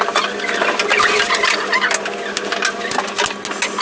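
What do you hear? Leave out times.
Dense, irregular light clicking and scratching from hand work at a dental bench: a pencil on a stone dental cast and small orthodontic wire parts handled with instruments, over a steady low hum.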